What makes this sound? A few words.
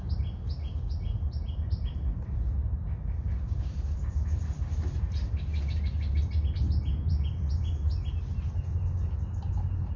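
bird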